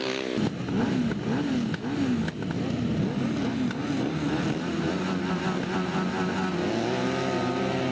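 Several grasstrack sidecar outfits' engines revving at the start line, their pitch swinging up and down. From about two-thirds of the way in, a thicker, steadier blend of many engines running hard together.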